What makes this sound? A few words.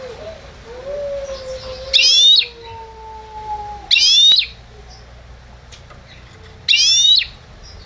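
goldfinch hybrid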